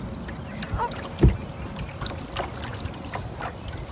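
Small waves lapping and ticking against the hull of a small boat on choppy water, with one dull low knock about one and a half seconds in.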